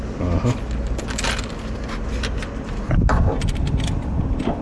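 Scattered light clicks and clinks of small objects being handled, with one heavier thump about three seconds in.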